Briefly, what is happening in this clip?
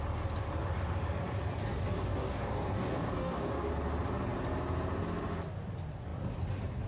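Leyland Titan OPD2/1 bus's six-cylinder diesel engine running, heard from inside the saloon as the bus travels: a steady low rumble.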